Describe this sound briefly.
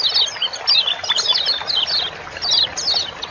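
Kecial kuning (yellow white-eyes) giving rapid, busy 'ciak-ciak' chattering calls in repeated bursts of quick, sharp, falling notes, over the steady sound of running water.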